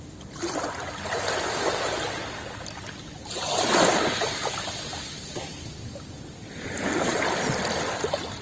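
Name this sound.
waves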